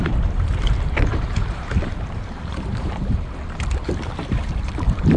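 Wind buffeting the microphone in a steady low rumble, with small waves lapping and slapping against a Viking sit-on-top kayak's hull in short irregular splashes. A stronger gust or slap comes near the end.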